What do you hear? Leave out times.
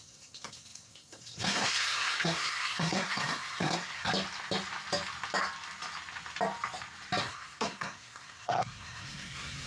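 Mashed potatoes frying with cumin in hot oil in a pan.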